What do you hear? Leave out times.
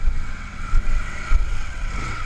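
Dual-sport motorcycle engines revving as riders work through a muddy trail.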